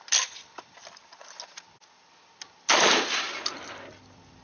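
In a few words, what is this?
shotgun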